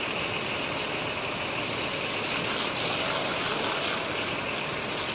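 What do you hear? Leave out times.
Fire engine running steadily as it pumps water.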